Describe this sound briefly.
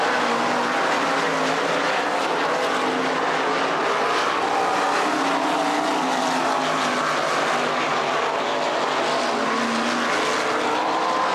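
Several 410 winged sprint cars' 410-cubic-inch V8 engines running on a dirt oval, their engine notes rising and falling as they circle the track.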